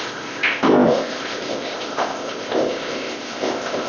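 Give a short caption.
Whiteboard being wiped clean: a series of short rubbing strokes across the board.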